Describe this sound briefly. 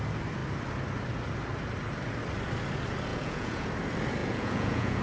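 Street traffic going by, steady engine hum and road noise.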